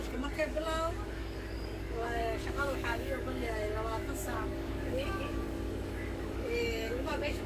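Double-decker bus interior: a steady low engine drone heard from inside the cabin as the bus moves slowly in traffic, with passengers talking over it.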